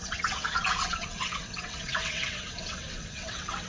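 Water pouring from a plastic measuring jug into a non-stick frying pan, splashing unevenly, with the loudest splashes in the first second and a half before it settles into a steadier pour.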